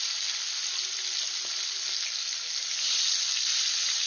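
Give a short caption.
Pieces of katla fish coated in salt and turmeric sizzling steadily as they fry in hot oil in a karahi.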